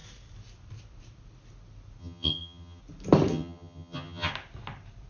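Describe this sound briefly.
Scattered light taps and clinks of a soldering iron and small tools against the glass and metal foil of a stained-glass lamp shade as its seams are tinned.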